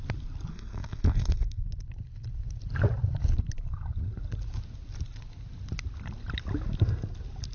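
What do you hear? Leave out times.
Muffled, low rumble of water moving around a camera held underwater, with scattered light clicks and knocks.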